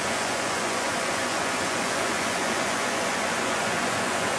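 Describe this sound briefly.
Steady rush of falling water from a waterfall.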